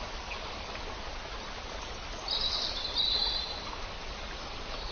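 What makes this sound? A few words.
animal calls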